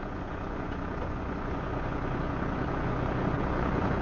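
Tandem-axle dump truck's engine idling steadily in neutral with the brake set, slowly growing a little louder.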